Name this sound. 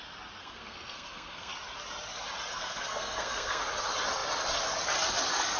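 fountain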